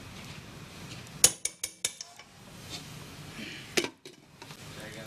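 Metal tongs clinking against a ceramic serving platter as noodles are arranged on it. There is a sharp clink about one and a half seconds in, a quick run of lighter taps just after, and a louder clack about four seconds in, all over a low steady rumble.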